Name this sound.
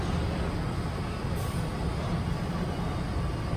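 factory machinery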